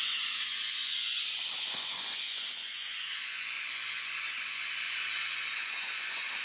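Spark-gap Tesla coil running: the spark gap firing continuously makes a loud, steady hissing buzz, with a faint low hum beneath it.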